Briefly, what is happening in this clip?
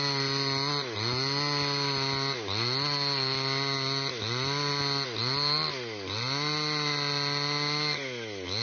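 Gasoline chainsaw ripping lengthwise through an old coconut-palm log.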